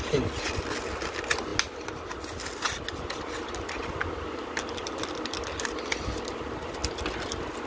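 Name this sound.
foil wrapper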